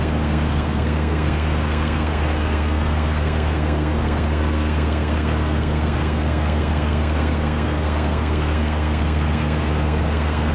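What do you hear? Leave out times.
Cessna 172's piston engine and propeller running steadily in cruise flight: a constant low drone with airflow rush over it.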